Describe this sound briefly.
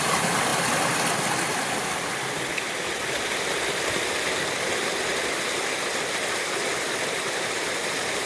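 Mountain stream rushing and splashing over boulders, a steady noise.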